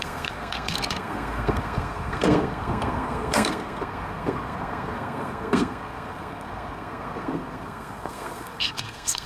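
Scattered clicks and clunks from a 2013 Kia Picanto's bonnet being released and lifted, over a steady outdoor background hiss; the loudest knocks come about two and three seconds in. A few handling knocks follow near the end as the camera is picked up.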